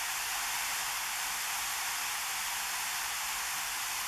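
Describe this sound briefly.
Steady rush of falling water from a waterfall, an even hiss with no low rumble.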